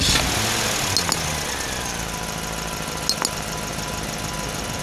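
New Holland Fiat 480 tractor's diesel engine running steadily while it drives a boom air sprayer through the crop. Two pairs of sharp double clicks come about two seconds apart.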